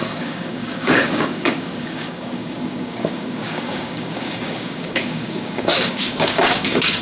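A pug pawing at the edge of a covered table: short scratches and rustles of its claws on the cover, a few scattered ones at first and then a quick cluster near the end as it moves about.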